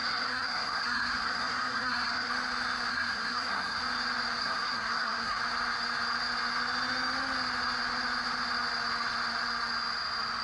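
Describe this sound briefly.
Quadcopter's small brushless motors and propellers whining steadily in flight, heard close up from a camera mounted on the drone, over a steady rushing hiss. The pitch wavers slightly with throttle changes.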